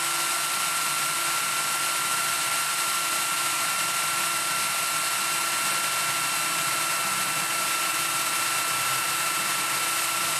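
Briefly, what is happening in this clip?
Corded electric drill serving as the headstock of a homemade mini lathe, running steadily at constant speed with a high motor whine.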